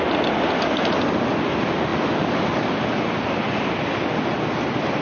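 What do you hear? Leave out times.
An N700A Shinkansen bullet train passes through the station at speed without stopping: a rushing roar of air and wheels.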